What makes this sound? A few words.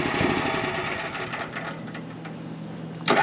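generator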